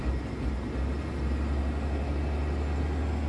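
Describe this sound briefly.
Heavy truck's engine running at highway speed, heard from inside the cab: a steady low drone over road noise.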